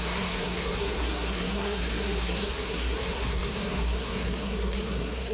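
A steady machine-like drone with hiss and a deep rumble, carrying a held hum tone; a second, lower hum tone drops out about halfway.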